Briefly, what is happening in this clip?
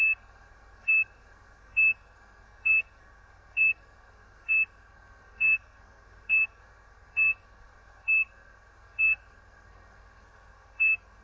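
ECG monitor's heartbeat tone.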